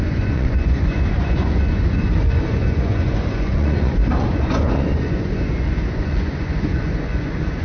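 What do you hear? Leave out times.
Freight train cars (centerbeam flatcars, covered hoppers and boxcars) rolling past at steady speed: a continuous low rumble of steel wheels on rail with occasional knocks and faint high squeals.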